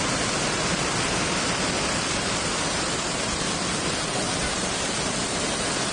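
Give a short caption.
Torrential rain: a loud, steady hiss of a heavy downpour.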